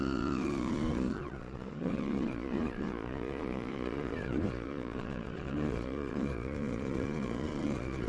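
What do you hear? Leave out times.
Two-stroke dirt bike engine revving up and down continually as the bike is ridden along a muddy, rutted trail, its pitch rising and falling with each blip of the throttle.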